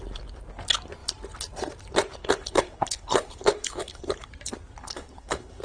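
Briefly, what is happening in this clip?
Close-miked eating of spicy rice noodle soup: wet chewing with many short mouth clicks and crunches.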